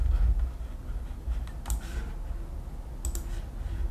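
A handful of sharp, scattered clicks from working a computer while marking up a document on screen, over a low background rumble.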